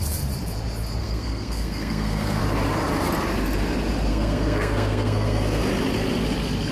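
Road traffic: a motor vehicle passes on the street, growing louder to a peak about four and a half seconds in and then easing, over a steady low traffic hum. A thin, high, steady insect buzz runs underneath.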